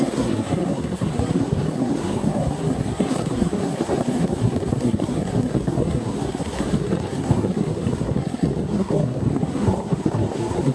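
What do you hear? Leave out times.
Class 37 diesel locomotive 37676, with its English Electric V12 engine, working hard under power, heard close up from the open window of the coach behind it.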